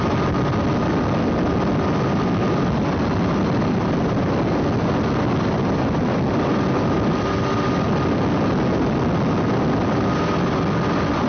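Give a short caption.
Open-cockpit ultralight aircraft's engine running steadily under loud wind rush on the approach to land.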